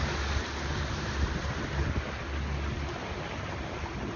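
Steady rush of a motorboat under way: water churning past the hull and wake, wind across the microphone, and a low engine drone beneath.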